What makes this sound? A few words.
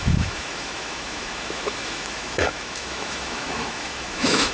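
handling noise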